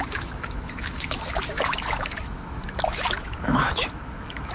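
Hooked perch thrashing at the water surface: irregular small splashes and drips as a hand reaches into the water to grab it.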